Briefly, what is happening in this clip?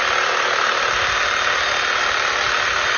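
Titan TTB533RSP corded reciprocating saw, its broken shaft welded back together, running steadily at speed.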